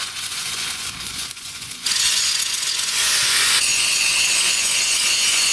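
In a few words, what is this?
arc welder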